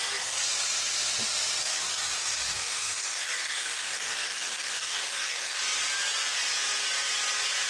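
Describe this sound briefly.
Handheld angle grinder running without a break as its disc grinds away monkeypod wood to rough out a carving. Its whine wavers and dips in pitch as the disc bites into the wood, over a steady rasping hiss.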